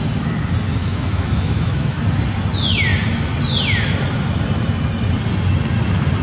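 Outdoor ambience of steady low wind noise on the microphone. About two and a half seconds in come two quick high chirps that fall in pitch, with a few fainter short chirps scattered around them and a single click near the end.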